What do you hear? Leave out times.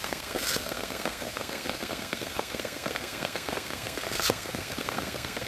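Steady rain falling, with now and then a sharp tick standing out from the even patter.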